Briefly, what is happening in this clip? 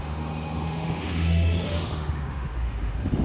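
Road traffic on a multi-lane road: a steady rumble of engines and tyres.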